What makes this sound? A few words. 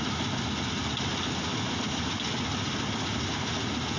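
combine harvester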